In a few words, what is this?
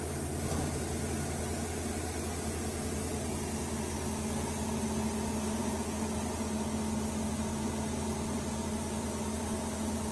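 abrasive blaster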